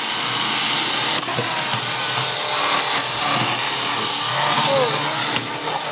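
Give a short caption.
Two Bandai Break Go Ga battle robots whirring steadily on their small electric motors as they shove and grapple in a plastic arena, with a few sharp knocks as they bump and collide.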